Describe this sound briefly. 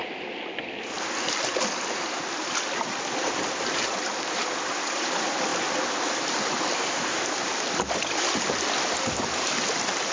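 River water rushing and splashing around a sit-on-top kayak running whitewater, picked up by a camera on the bow.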